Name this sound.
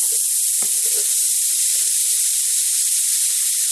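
soda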